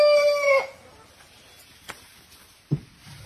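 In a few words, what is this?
rooster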